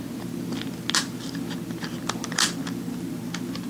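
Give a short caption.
Plastic rainbow puzzle ball being twisted and rolled in the hands to mix it up, its coloured balls clicking into place: three loud sharp clicks with fainter ticks between.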